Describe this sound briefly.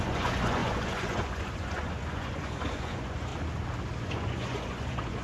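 Swimming-pool water lapping and splashing against the pool edge right next to the microphone, churned by a swimmer doing laps, with wind rumbling on the microphone.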